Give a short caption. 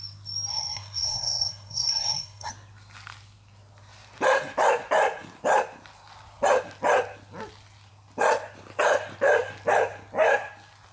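Ducklings peeping in thin, high, wavering calls.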